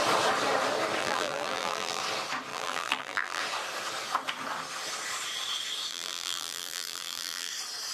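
Steady hissing background noise of plastic-workshop machinery, with a few light clicks near the middle.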